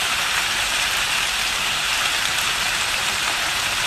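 Ivy gourd and onion sizzling steadily as they fry in sesame oil in a kadai, an even hiss with no stirring.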